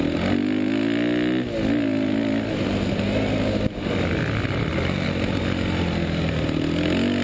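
Yamaha Warrior 350 ATV's air-cooled single-cylinder four-stroke engine running hard at racing speed, heard close up from a camera on the quad, its pitch dropping and climbing again several times with throttle and gear changes. A short sharp break in the sound comes about three and a half seconds in.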